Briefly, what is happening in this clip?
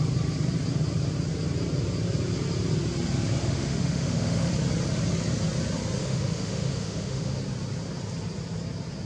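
Outdoor background noise.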